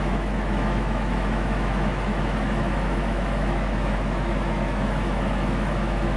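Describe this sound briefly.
Gildemeister CTX 420 linear CNC lathe, powered up and running steadily: a constant low hum under an even mechanical drone.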